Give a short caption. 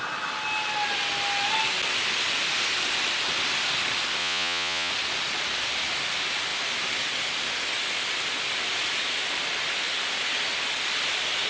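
Märklin H0 model trains running on the layout's track: a steady hiss-like rolling noise of small wheels and motors on the rails.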